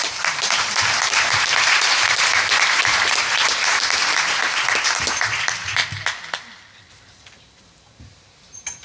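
Audience applauding, a dense patter of hand claps with some sharp single claps standing out, dying away about six and a half seconds in.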